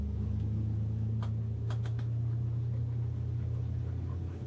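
Mercury 150 Pro XS outboard motor running hard under full throttle as the boat comes up onto plane almost at once, a steady loud engine drone. A few short sharp knocks sound around one and a half to two seconds in.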